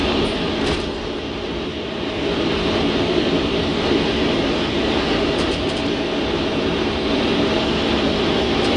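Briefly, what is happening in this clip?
Scania N230UD OmniCity double-decker bus heard from inside while driving.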